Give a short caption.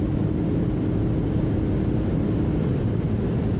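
Cabin sound of a BMW 740d's 3.0-litre inline-six diesel under hard acceleration in an automatic, pulling up to about 200 km/h over heavy road and wind noise.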